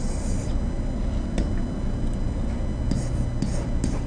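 Stylus scratching and tapping on a writing tablet as handwriting is added: a brief scratch at the start, then about five sharp clicks spread across the rest, over a faint steady hum.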